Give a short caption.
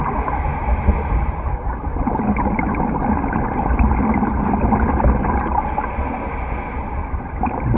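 Scuba diver breathing through a regulator underwater, heard muffled through the camera housing.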